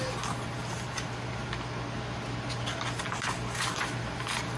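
Paper rustling as a paperback book's page is turned and smoothed flat by hand, with a few soft crinkles and taps about three to four and a half seconds in, over a faint steady hum.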